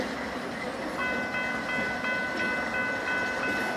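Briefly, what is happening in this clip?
Canadian Pacific diesel locomotives rolling slowly past with their engines running.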